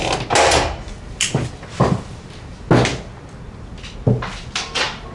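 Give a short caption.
Footsteps on wooden floorboards.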